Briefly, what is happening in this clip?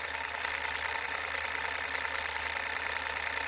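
Moto Guzzi Griso 8V's air-cooled 90° V-twin idling steadily, with the intake-air-temperature circuit in its stock "Normal" setting.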